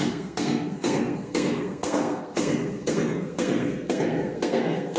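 Small hand hammer driving a metal anchor bolt into a freshly drilled hole in a wall, with steady, even blows about two a second.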